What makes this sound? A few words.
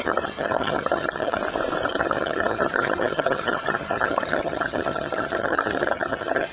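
bong water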